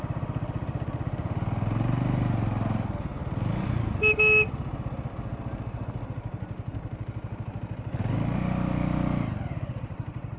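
Motorcycle engine running under way, its note picking up and easing off twice, with a short double beep of a vehicle horn about four seconds in.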